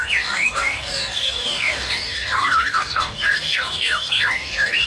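Several caged songbirds calling and singing at once: a busy, unbroken mix of quick whistles and chirps, many sliding up or down in pitch and overlapping one another.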